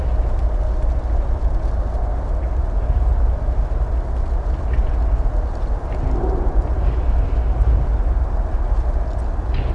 Tempelhofer Feld, Berlin - oak tree, leaves, wind and drone
leaves of an oak tree in the wind, intense drone from the autobahn / motorway because of wind from south west.
(PCM D50, Primo EM172)
Berlin, Germany, 17 December 2013, ~14:00